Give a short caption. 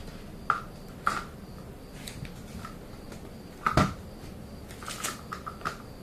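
Hard plastic Plarail toy train track pieces clicking and clacking as they are handled and fitted together by hand: scattered sharp clicks.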